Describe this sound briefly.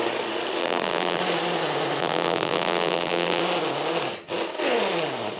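Cordless impact drill (Mollar MLR-CID20500-U) boring a long masonry bit into a concrete block under heavy, sustained load. The motor pitch sags and recovers over and over as the bit bites.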